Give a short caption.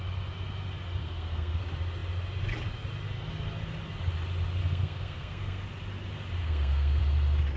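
Diesel school bus engine rumbling, heard from the driver's seat while the bus drives along.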